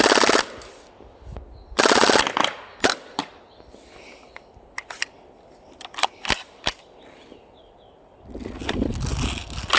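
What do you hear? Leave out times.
Airsoft rifles firing.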